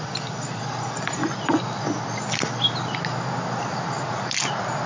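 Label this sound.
bathing bird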